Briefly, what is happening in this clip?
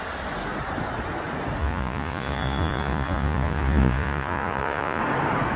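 Road traffic passing close by on a busy road: cars and a delivery van going by with a steady rumble of engines and tyres.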